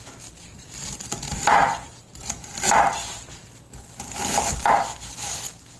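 Kitchen knife slicing through peeled ginger on a wooden cutting board: three sharp knocks of the blade hitting the board, the first the loudest, with softer slicing and scraping sounds between them.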